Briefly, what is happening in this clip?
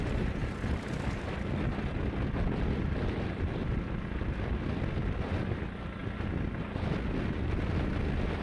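Steady engine and wind noise from a three-wheeler auto-rickshaw (tuk-tuk) running at speed on a highway.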